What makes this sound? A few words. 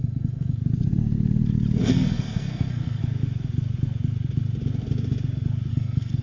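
dirt bike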